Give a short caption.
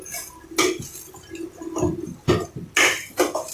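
Utensils clinking and knocking against a stainless steel cooking pan.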